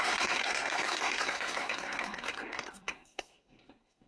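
Audience applauding, the clapping thinning out and stopping about three seconds in, with a few last separate claps.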